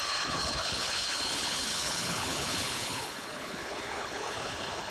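Boeing 747's four jet engines on low final approach, passing directly overhead: a loud rush of engine noise with a high whine, strongest about two to three seconds in and easing slightly after.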